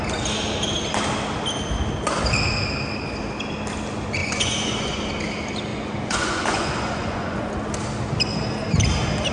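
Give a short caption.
A badminton doubles rally.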